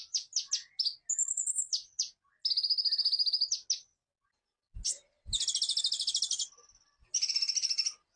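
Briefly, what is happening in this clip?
A songbird singing high-pitched phrases: rapid trills of repeated notes and longer held notes, in short bursts with brief pauses between.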